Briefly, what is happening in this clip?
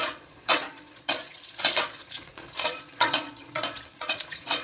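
Besan-battered stuffed bread pakora deep-frying in hot oil in a steel pot.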